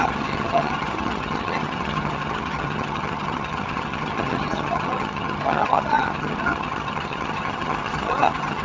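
An engine idling steadily, with men's voices talking now and then.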